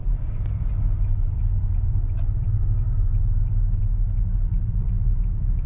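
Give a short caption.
Steady low rumble inside the cabin of a moving Nissan Patrol Y62: engine and road noise while driving at town speed.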